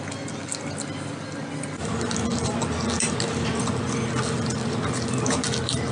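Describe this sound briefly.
Chopsticks and a spoon clicking and scraping against a non-stick frying pan as noodles are gathered up. The clicks are scattered.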